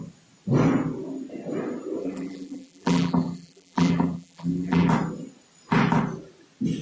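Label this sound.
button press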